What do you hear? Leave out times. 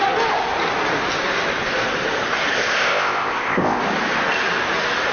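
Steady ice hockey arena noise during play: a continuous bed of crowd and rink sound with a few faint voices in it.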